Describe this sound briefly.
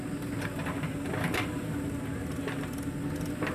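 Heavy diesel machinery engine running steadily at constant speed, with a few sharp metallic clanks.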